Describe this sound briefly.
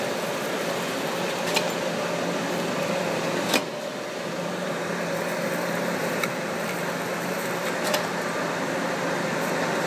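Butler metal planer running, its reciprocating table carrying a steel forging under the cutting tool while it machines dovetails: a steady mechanical drive hum with a sharp knock at each end of the stroke.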